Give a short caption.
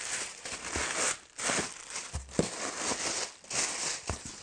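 Inflated plastic air-cushion packaging crinkling and rustling in repeated bursts as strips are pulled out of a cardboard box, with a few dull low thumps among them.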